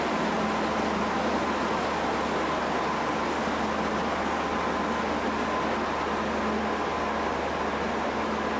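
Indian Pacific stainless-steel passenger carriages rolling slowly past along the platform: a steady rolling noise with a faint even hum.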